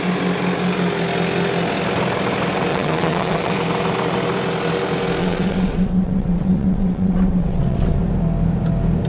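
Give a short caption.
Diesel engine of a heavy machine running steadily.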